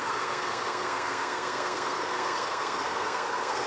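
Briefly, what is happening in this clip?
Boeing 747 freighter's four turbofan engines spooling up for takeoff on a wet runway.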